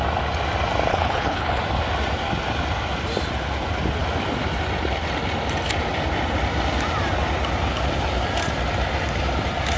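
Lockheed L-1049 Super Constellation's four Wright R-3350 radial piston engines running at taxi power as the airliner taxis, heard from a distance as a steady low drone.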